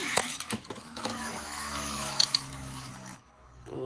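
A Beyblade spinning top whirring on the plastic floor of a Beyblade stadium right after launch, a steady rattling whir with one sharp click partway through. The whir fades out about three and a half seconds in.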